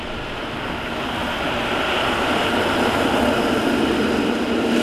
Sound effects > Vehicles
Tram00079080TramPassingBy
city, tramway, field-recording, tram, vehicle, winter